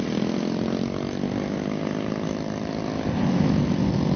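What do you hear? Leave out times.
Several Kikker 5150 Hardknock bobber motorcycles running together on a group ride, their engine notes rising and falling as the riders roll on and off the throttle.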